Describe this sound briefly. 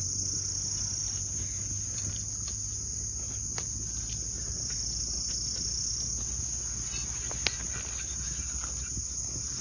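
Steady, high-pitched insect chorus, with a few faint clicks scattered through.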